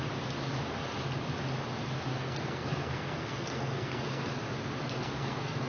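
Steady rain falling, an even hiss with scattered sharp drip ticks, over a steady low hum.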